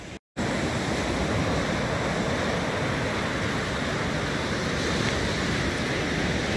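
Surf breaking and washing up the beach, a steady rushing with some wind on the microphone. The sound drops out briefly about half a second in.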